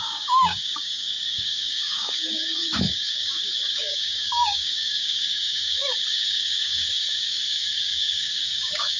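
Macaques give a few short squeaky calls that glide up and down, the loudest about half a second in, over a steady high buzz of insects. There is a short thump about two and a half seconds in.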